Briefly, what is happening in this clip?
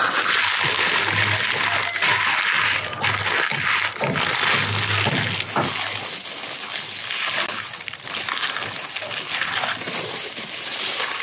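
Baking paper crinkling and rustling in irregular handfuls as it is folded and pressed around a whole seasoned turkey.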